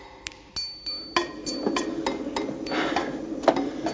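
Irregular sharp knocks and clinks, some with a short bright ring, coming closer together from about one and a half seconds in.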